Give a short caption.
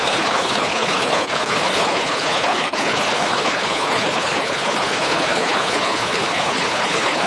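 Steady rushing of running water, even and unchanging throughout, with no calls or other distinct sounds standing out.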